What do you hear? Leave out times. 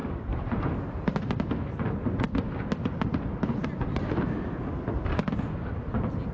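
Aerial fireworks display: shells bursting in quick succession, with many sharp cracks and bangs over a continuous low rumble.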